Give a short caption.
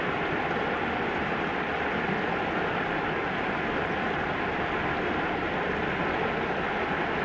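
Shallow river water spilling over a low weir and through small rapids: a steady, even rush of running water.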